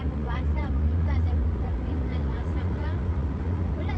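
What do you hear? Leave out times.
Steady low road and engine rumble inside a moving car's cabin.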